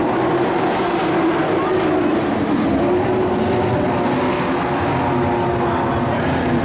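A field of dirt-track racing trucks at racing speed, many engines running together steadily with several pitches overlapping.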